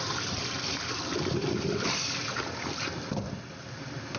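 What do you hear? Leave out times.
Kitchen tap running hard into a stainless steel sink, the stream splashing over pieces of blanched duck in a pot as they are rinsed by hand.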